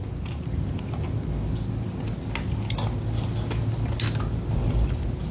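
Small metal clicks and taps of a PWK carburetor's slide and top cap being fitted by hand, with a sharper click about three and a half seconds in.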